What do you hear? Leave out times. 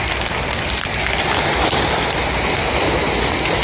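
Footsteps crunching over a thick bed of loose seashells, the shells clicking and crackling in scattered sharp ticks over a steady low rumble.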